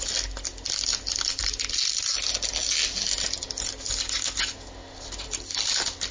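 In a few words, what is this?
card pack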